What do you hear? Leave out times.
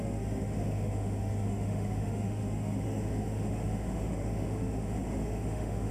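Cessna 150's Continental O-200 four-cylinder engine and propeller running steadily under power, heard from inside the cockpit during a powered approach into a strong headwind.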